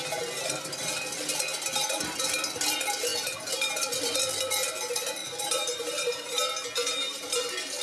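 Many large cowbells clanging and ringing without pause, shaken by masked carnival figures as they walk, with the strikes overlapping into a continuous din.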